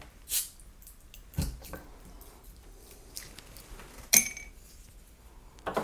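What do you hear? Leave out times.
A capped glass beer bottle being opened with a bottle opener.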